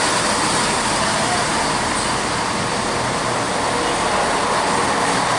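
CrossCountry Class 170 Turbostar diesel multiple unit moving slowly past along the platform, its underfloor diesel engines running with a steady hum.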